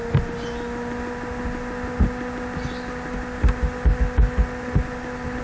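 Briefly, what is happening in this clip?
Typing on a computer keyboard.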